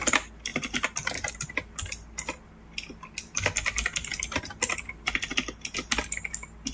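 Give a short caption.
Typing on a computer keyboard.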